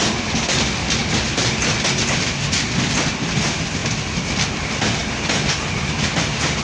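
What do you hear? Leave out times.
TrainOSE passenger train rolling past a station platform.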